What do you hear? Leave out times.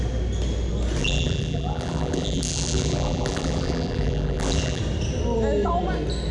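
Badminton doubles play on a hardwood gym floor: short, high sneaker squeaks and sharp racket strikes on the shuttlecock, over a steady low hum and the voices of players on nearby courts, echoing in a large hall.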